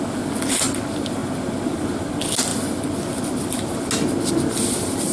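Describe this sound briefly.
Hands handling clear sticky tape on a sheet of paper.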